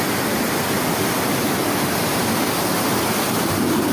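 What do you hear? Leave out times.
Ocean surf breaking on a sandy beach: a steady rushing wash of waves that slowly swells and eases, with some wind on the microphone.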